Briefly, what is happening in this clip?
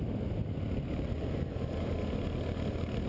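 Polaris Sportsman 850 ATV's twin-cylinder engine running under way, heard from on board, its revs rising and falling several times. A steady rushing noise runs underneath.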